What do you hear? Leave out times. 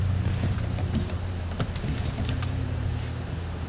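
Computer keyboard typing, with irregular keystroke clicks in short runs as a shell command is entered, over a steady low hum.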